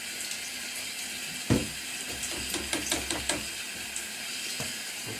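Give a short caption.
Tap water running into a bathroom sink while hands are washed under it, as a steady hiss.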